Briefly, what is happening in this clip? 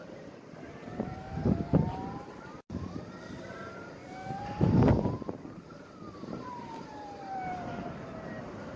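Emergency vehicle siren wailing.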